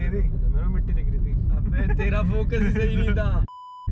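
Men talking inside a moving car over the steady low rumble of road and engine noise in the cabin. Near the end this is cut off abruptly by a short, steady 1 kHz test-tone beep, the tone that goes with colour bars.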